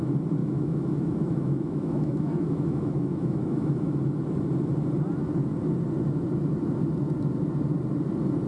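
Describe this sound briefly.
Steady cabin noise inside a Boeing 757-200 on descent: the even rumble of engines and airflow over the fuselage, heard from a window seat over the wing.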